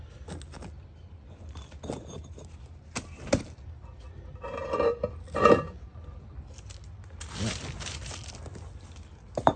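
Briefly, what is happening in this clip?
Masonry work on stacked stone veneer: scattered clinks and knocks of stone pieces and trowels.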